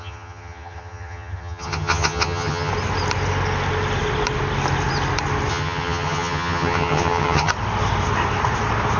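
Rough collie puppy mouthing water balloons in the grass. About one and a half seconds in, a steady low rumble starts, with scattered sharp clicks over it and a quick pair near the end.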